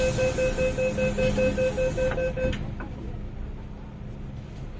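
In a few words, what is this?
train door chime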